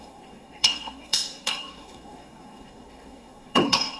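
Metal serving tongs clinking against a dish: four quick clinks about a second in, then two more near the end, each with a short metallic ring.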